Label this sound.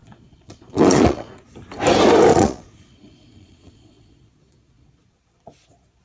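object scraping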